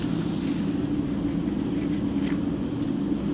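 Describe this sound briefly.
A steady low hum in the room.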